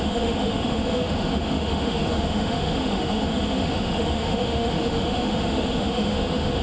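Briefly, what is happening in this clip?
Steady rush of airflow in a glider's cockpit during gliding flight, air streaming over the canopy and fuselage, with a low rumble underneath.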